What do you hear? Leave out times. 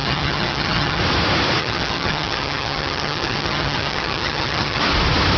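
Heavy rain falling steadily, a dense hiss of rain on trees and ground.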